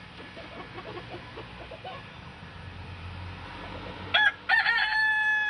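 A rooster crowing once, about four seconds in: two short notes, then a long held note that drops away at the end.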